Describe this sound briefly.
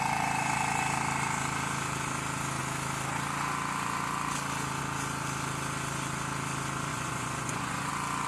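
Arc welding on steel fence pipe: the crackle and hiss of the welding arc over a steady engine hum whose pitch steps up and down a few times.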